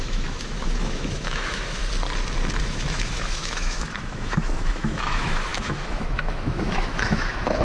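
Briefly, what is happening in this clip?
Wind rumbling over a helmet-mounted camera's microphone while the wearer skates, with ice-skate blades scraping and hissing on the ice.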